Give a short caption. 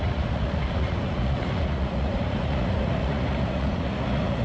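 Freight wagons rolling past, the wheels clattering steadily over the rail joints.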